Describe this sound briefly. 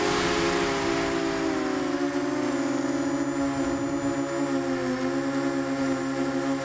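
Eachine Falcon 250 quadcopter's brushless motors and propellers whining in flight, heard from the camera on board, the pitch wavering as the throttle changes.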